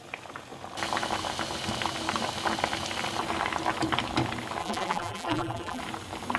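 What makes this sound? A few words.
boiling water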